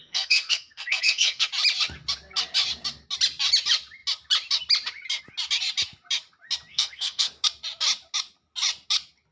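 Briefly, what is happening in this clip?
Small birds chattering close by: long bouts of rapid, dense, high chirping broken by short pauses and single calls.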